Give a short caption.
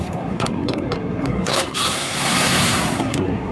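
Cordless drill-driver with a socket extension running in about four short spells, backing out the 7 mm screws that hold a truck's lower dash trim panel. Sharp clicks fall between the runs, and a steady low hum sits under everything.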